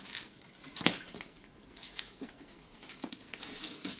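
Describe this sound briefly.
Broken concrete and earth being scraped and pulled by hand out of an opened cemetery tomb niche, giving irregular gritty scraping and crumbling.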